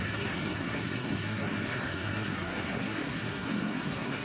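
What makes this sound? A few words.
train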